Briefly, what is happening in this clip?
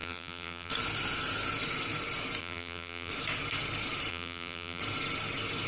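Hot ghee sizzling steadily in a kadhai as fried cutlets are lifted out with a wire skimmer.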